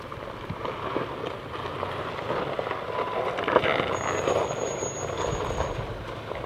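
Toyota Tacoma pickup crawling slowly down a steep, rocky trail, its tyres crunching and grinding over loose rock and gravel with small scattered clicks of stones.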